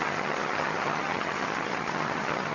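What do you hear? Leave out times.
Audience applauding steadily in a theatre.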